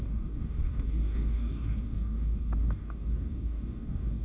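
Wind rumbling on the camera microphone while a fishing reel is cranked during a fight with a bluefish. A faint whine of the reel runs for about a second, and a few light clicks come around the middle.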